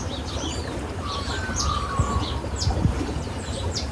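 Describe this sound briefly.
Birds chirping, many short high calls in quick succession with a couple of lower warbling trills, over a steady low rumble.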